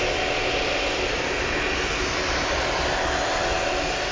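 Lotmaxx SC-10 Shark 3D printer running mid-print, heard close to its print head: a steady, quiet whir of the cooling fan with a few faint steady tones. The buzz of a wire catching the hot-end fan is gone.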